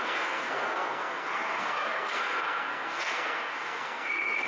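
Ice hockey game in play: a steady scraping of skates on the ice, with two sharp clacks about two and three seconds in, and a brief steady high tone near the end.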